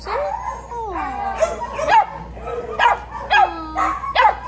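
Dogs in shelter kennels barking and whining: drawn-out whines that fall in pitch, and several sharp barks in the second half.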